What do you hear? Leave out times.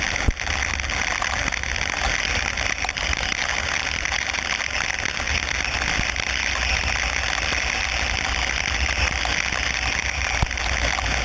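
Car driving on a wet road in heavy rain: a steady hiss of rain and tyre spray over a low rumble, with a few sharp taps now and then.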